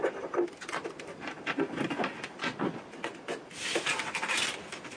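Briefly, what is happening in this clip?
Handling noises while setting up a sewing machine: the power cord and foot pedal rattling and knocking as they are untangled and plugged in, and small plastic clicks as the thread spool is fitted.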